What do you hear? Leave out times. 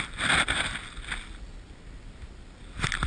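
Snowboard sliding through snow, a low steady rush with swishing surges of the edge scraping the snow at the turns.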